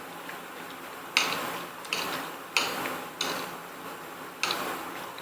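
Close-miked eating sounds of lobster and noodles being chewed: a string of about six sharp, wet mouth smacks starting about a second in, over quieter chewing.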